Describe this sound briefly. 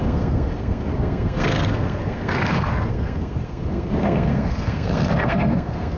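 Horses neighing several times.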